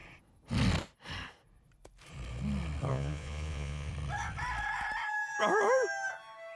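A rooster crowing once, a long held call ending in a wavering drop, about five seconds in. Before it come low, rough snores from a sleeping bull.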